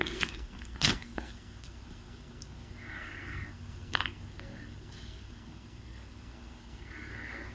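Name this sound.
plastic container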